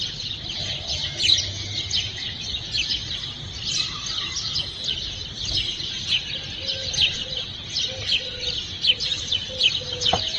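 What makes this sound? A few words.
hand mixer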